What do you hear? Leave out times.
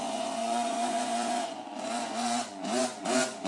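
50cc two-stroke mini dirt bike engine being ridden, its pitch rising and falling with the throttle.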